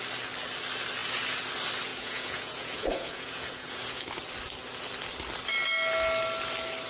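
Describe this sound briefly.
Chayote squash and egg sizzling in a hot wok as they are stirred with a spatula.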